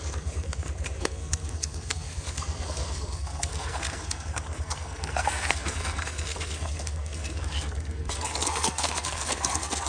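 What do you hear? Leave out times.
Shallow creek water running and splashing as a hooked pink salmon is brought in and slipped into a mesh bag at the water's edge.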